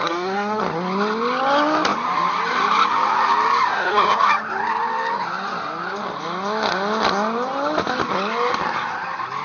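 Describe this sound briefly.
Several drift cars sliding sideways with their engines revving hard, the pitch climbing over and over as the drivers work the throttle.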